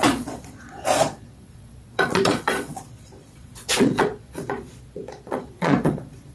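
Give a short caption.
Irregular metallic clunks, knocks and scrapes of parts being handled and fitted inside a Fordomatic two-speed transmission case.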